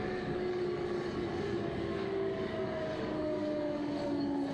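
Running sound heard aboard a Meitetsu 200 series electric train in a subway tunnel: steady wheel and rail noise with the whine of the traction motors. The motor whine falls slowly in pitch as the train slows.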